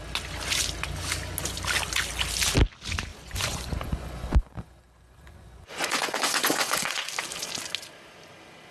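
A car tyre rolling over water-filled rubber gloves, squelching and bursting them with two sharp pops and splashing water. After a short gap, a tyre crushes plastic packets of coloured contents with a rapid crackling crunch.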